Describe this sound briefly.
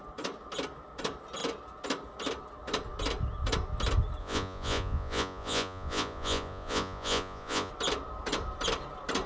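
FarmDroid FD20 solar-electric field robot driving slowly through the crop rows.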